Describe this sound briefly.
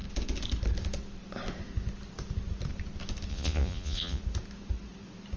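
Typing on a ThinkPad laptop keyboard: irregular keystrokes in short runs, over a low steady hum.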